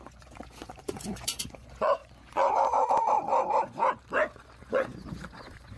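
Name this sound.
dog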